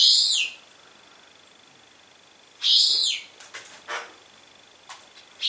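Young feral pigeon giving high-pitched squeaky whistles: three short calls, each falling in pitch, about three seconds apart, with a few faint taps between the second and third.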